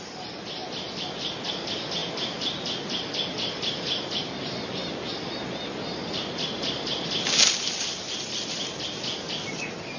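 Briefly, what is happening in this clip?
Forest ambience: a steady high insect drone.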